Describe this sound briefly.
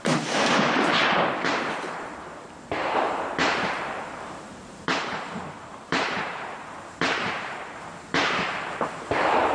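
Rifle shots on a covered firing range.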